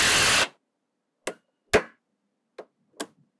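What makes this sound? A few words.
magnetic balls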